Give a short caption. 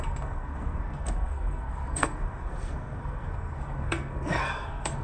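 Scattered light metallic clicks and clinks, a dozen or so, from gloved hands and a tool working on a power steering hose fitting.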